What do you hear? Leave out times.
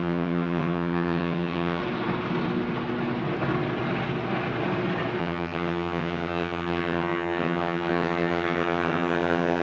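A sustained electrical arc at a failed substation transformer.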